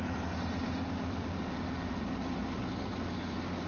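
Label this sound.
excavator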